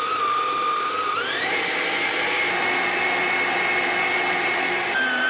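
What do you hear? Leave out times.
Electric stand mixer whipping double cream.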